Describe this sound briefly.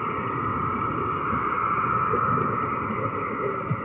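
Underwater noise around sub scooters: air bubbles gurgling and crackling over a steady hum, with a few short pops.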